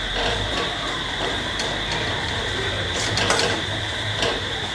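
Steel spoon stirring and scraping spices frying in oil in a steel kadhai, with scattered light metal scrapes and clicks over a steady background hum.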